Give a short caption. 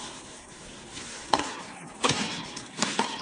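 A tennis rally.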